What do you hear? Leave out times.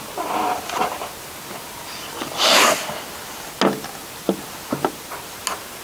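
Handling noise on a desk.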